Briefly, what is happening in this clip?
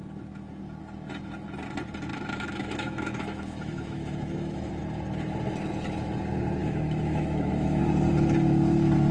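Side-by-side UTV with a snow plow blade, its engine running and growing steadily louder as it drives closer.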